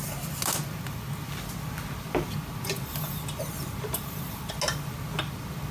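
A few separate sharp clicks and light taps at an altimeter test bench, the loudest about half a second in, over a steady low hum.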